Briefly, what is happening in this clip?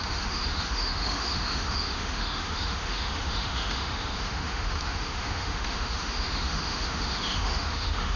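Steady rain falling with a low rumble underneath. Birds chirp in quick, high trills in stretches over it.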